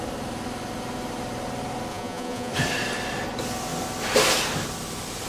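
Carpet-cleaning equipment running with a steady hum. It is broken by two short bursts of hissing, one about three seconds in and a louder one about a second and a half later.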